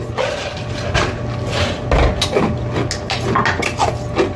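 A man gulping a drink from a large plastic jug, with soft breathy swallowing. About two seconds in there is a loud thump, then a run of short, sharp mouth clicks and smacks.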